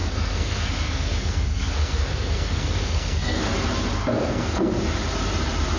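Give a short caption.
Water spraying from a handheld shower head onto a tiled bathroom floor, a steady rush of water, with a spin mop working over the wet tiles.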